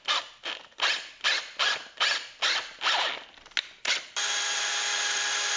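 DeWalt cordless drill drilling out a damaged bolt hole in an engine block to take a helicoil insert. The trigger is blipped in short bursts, about two or three a second, then held down for a steady run near the end that stops abruptly.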